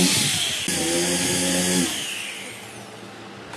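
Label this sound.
power tool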